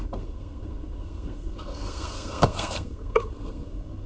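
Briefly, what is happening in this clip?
Hard plastic display case and base being handled.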